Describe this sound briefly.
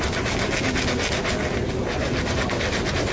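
Surgical scrub brush's bristles scrubbing back and forth over soapy fingers: a faint, steady, bristly rubbing with a few short breaks.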